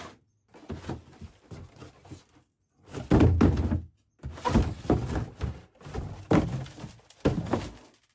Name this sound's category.
Sound effects > Other